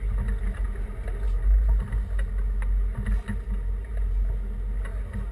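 Low, uneven rumble of a sportfishing boat's engines, with wind on the microphone.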